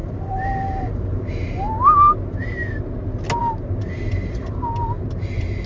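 Two people whistling a short, wandering tune in a moving car, the notes sliding up and down and at times sounding together at different pitches, over the steady low rumble of road noise in the cabin. A single sharp click sounds about three seconds in.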